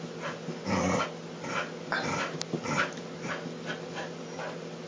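A dog panting and breathing hard in short, irregular, faint bursts while humping.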